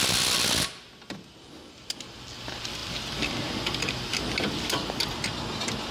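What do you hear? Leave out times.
Cordless impact wrench running a brake caliper bolt in, in three bursts.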